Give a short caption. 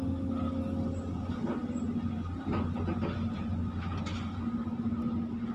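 Volvo excavator's diesel engine running steadily under load as the boom swings a bucket of wet mud, heard from inside the cab.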